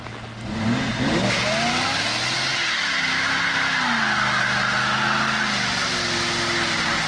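Ford Mustang convertible doing a burnout: the engine revs up about half a second in and is held at high revs, wavering, while the rear tyres spin and squeal. The revs drop away suddenly near the end.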